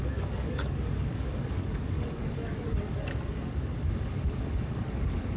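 A few faint light clicks and handling sounds as a rubber coolant hose is worked off the engine, over a steady low outdoor rumble.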